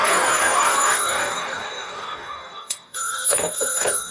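Audience laughter fades away over the first two seconds or so. Then, about three seconds in, a desk telephone's bell starts ringing.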